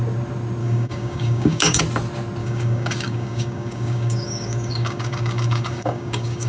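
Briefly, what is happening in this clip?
A steady low hum with scattered light clicks and knocks.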